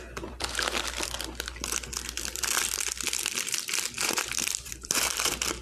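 Clear plastic packaging of Ferrero Rocher chocolates crinkling as it is handled and opened, a steady crackle.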